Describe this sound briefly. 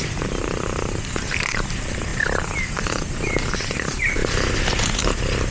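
Domestic cat eating a snack close to the microphone: irregular crunching and chewing clicks over a steady low purr.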